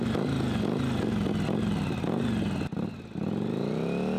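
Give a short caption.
Motorcycle engines revved hard for burnouts: first an engine held at high revs that sags.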